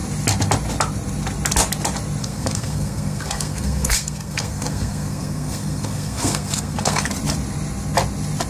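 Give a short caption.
Irregular sharp clicks and knocks of a PS4 Pro power supply's black plastic casing being handled and snapped together by hand, some in quick clusters.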